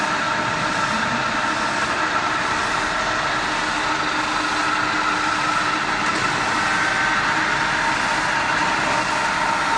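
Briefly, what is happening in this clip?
LM1450C milling machine running: a steady mechanical hum of its motor and gearing, with several steady tones.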